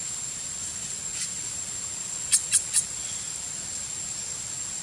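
Forest ambience: a steady, thin, high insect-like whine, with three quick high-pitched squeaks from an animal about two and a half seconds in.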